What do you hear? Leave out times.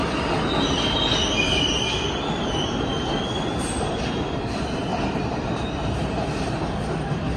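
New York City Subway R160 trains running through the station: a steady rumble of steel wheels on rail, with repeated clicks as the wheels cross rail joints.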